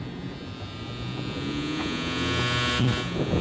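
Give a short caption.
Electric hair clippers buzzing steadily.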